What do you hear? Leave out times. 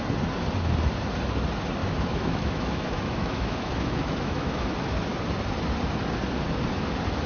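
Wind blowing over the microphone: a steady rushing noise with an uneven low rumble.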